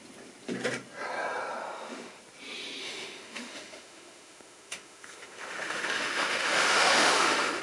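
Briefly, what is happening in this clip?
Model railway locomotive running on sectional track.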